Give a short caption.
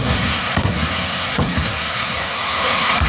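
Fireworks finale barrage: aerial shells launching and bursting in rapid, overlapping bangs.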